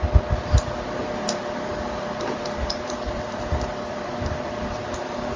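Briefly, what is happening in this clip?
Scattered small clicks and light knocks of fingers handling a drill's small replacement carbon brush and its lead wire.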